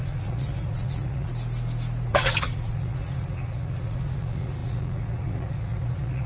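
Grey abrasive pad scrubbing a wet silver-and-gold ring: quick rubbing strokes, about four a second, that stop about two seconds in with a single sharp click. A steady low hum runs underneath.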